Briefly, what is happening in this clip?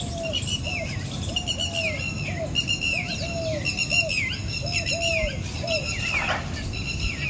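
A chorus of birds chirping, many short downward-sliding calls repeated quickly and overlapping.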